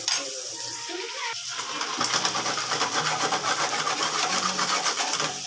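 Raw potato sticks deep-frying in oil in a wok: a dense sizzle with fine crackling that grows louder about one and a half seconds in. The fries still carry ice, so water is boiling off into the hot oil.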